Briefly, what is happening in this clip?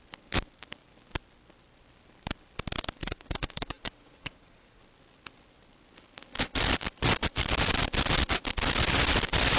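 Loud static hiss on an analog FPV video receiver's audio channel as the video signal breaks up: the sign of a weak or lost link. Scattered crackling clicks come first.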